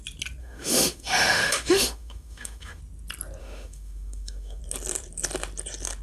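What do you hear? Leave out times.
A person chewing and crunching a spicy green mango and crab salad close to the microphone. Crisp crackles run throughout.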